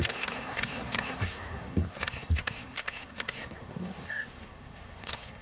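Camera shutters clicking in rapid bursts. Several quick series of clicks are followed by a pause of about a second and a half, then one last short burst near the end.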